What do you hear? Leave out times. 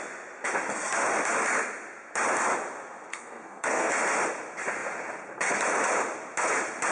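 Pistol shots fired in quick strings during an IPSC practical-shooting stage, about fifteen or more sharp bangs each trailed by a short echo.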